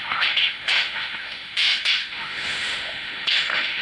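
Irregular sharp clicks and knocks of hard objects being handled out of sight behind a store counter. They come in small clusters, the loudest pair about two seconds in.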